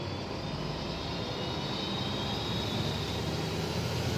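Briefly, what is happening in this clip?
Inside a Volvo 7700 city bus under way: a steady low drone of engine and road noise, with a faint high whine that rises and falls in pitch.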